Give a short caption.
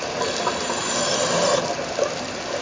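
A scuba diver breathing through a regulator, heard underwater.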